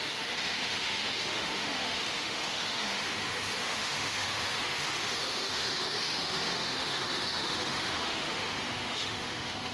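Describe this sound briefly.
Traffic on a rain-soaked road.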